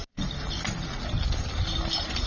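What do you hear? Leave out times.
A bullock cart drawn by a pair of bullocks moving along a muddy track: a steady low rumble of hooves and cart with a few light knocks.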